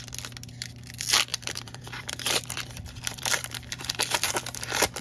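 A Topps baseball card pack's wrapper being torn open by hand: a run of sharp tearing and crinkling noises, loudest a little over a second in and again near the end.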